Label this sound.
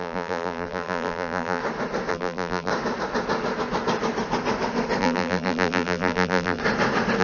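steam train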